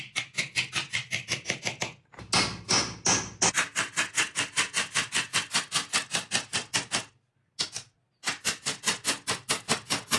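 Hammer driving nails into wooden battens: rapid, even blows about five a second, in three runs broken by short pauses, the loudest strikes about two and a half seconds in.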